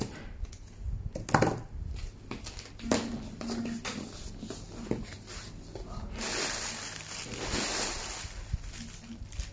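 Plastic packaging crinkling and rustling as a parcel is unpacked by hand, with a few knocks and taps. The crinkling is loudest and most continuous from about six to eight and a half seconds in.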